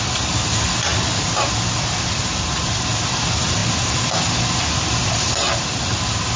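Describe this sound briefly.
Sliced onions with whole spices frying in oil in an aluminium kadai, a steady sizzle.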